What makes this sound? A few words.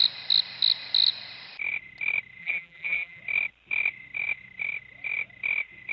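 crickets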